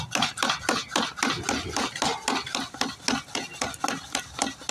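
Bare hands patting a ball of maize-flour dough flat into a makki ki roti on a flour-dusted steel platter: steady, even slaps, about four a second.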